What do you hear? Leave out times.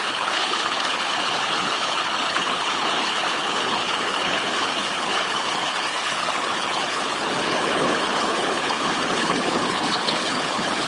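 Shallow river water rushing over rocks, a steady hiss.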